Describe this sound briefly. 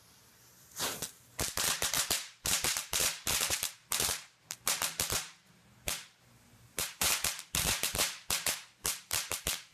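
World Class Cracker Barrel crackling fountain firework.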